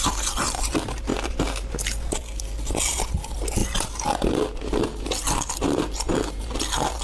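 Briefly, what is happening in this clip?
Ice being bitten and crunched between the teeth.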